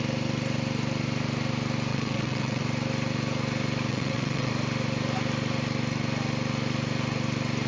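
Small engine running steadily with a fast, even chug.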